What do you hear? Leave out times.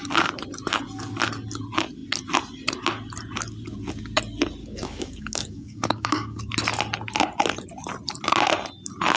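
Close-miked biting and chewing of a dry, brittle white chalk-like bar.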